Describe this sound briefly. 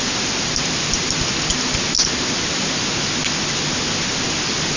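Computer keyboard keystrokes: a few scattered, faint clicks.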